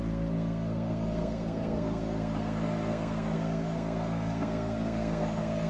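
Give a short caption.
Small boat's engine running steadily at a constant speed.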